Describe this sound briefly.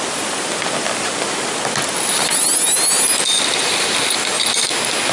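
Opened Fujitsu laptop hard drive running: a few faint clicks.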